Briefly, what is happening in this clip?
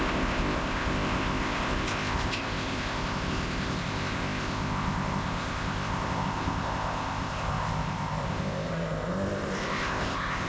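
Race car engine running hard at speed, its note climbing slowly and dropping back a few times, over steady road and wind noise.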